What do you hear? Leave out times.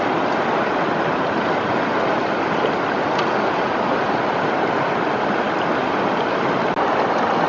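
River water rushing steadily.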